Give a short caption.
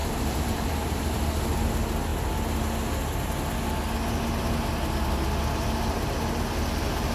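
Steady low hum of heavy diesel engines: a Hino dump truck idling and a Doosan DX140W wheeled excavator working as it loads soil into the truck.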